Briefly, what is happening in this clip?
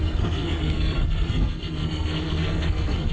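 Steady low rumble and hum of a Killington gondola cabin running along its haul rope.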